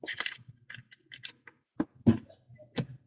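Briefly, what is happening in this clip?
Off-and-on handling noises.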